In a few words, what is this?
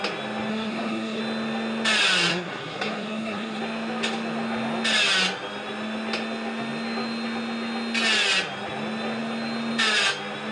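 rotary tool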